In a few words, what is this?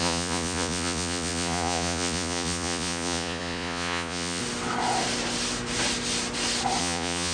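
rag rubbing wood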